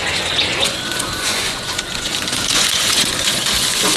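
Outdoor rural ambience with faint birds, and scattered light clicks and crackles that grow more frequent in the second half.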